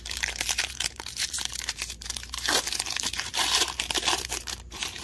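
Foil wrapper of an Upper Deck Parkhurst hockey card pack being torn open and crinkled by hand: a dense run of crackling and tearing that stops abruptly near the end.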